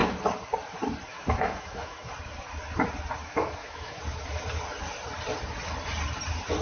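Spatula stirring in a pan of onions frying in coconut oil. There are several light clicks and scrapes against the pan in the first half, over a steady sizzle.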